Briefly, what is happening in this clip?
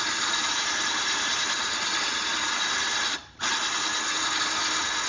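Cordless drill running steadily as its hole-saw bit grinds into a glass bottle through a water-filled putty dam, still cutting and not yet through.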